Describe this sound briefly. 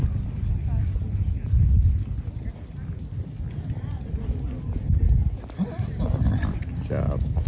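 Hoofbeats of a horse cantering on a soft dirt arena.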